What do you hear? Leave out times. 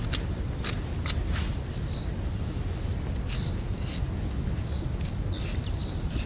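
Knife whittling a small wooden stick: scattered sharp snicks as the blade cuts into the wood, over a steady low background with faint bird chirps.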